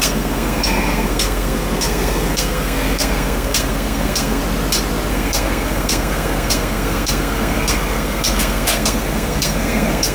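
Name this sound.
ticking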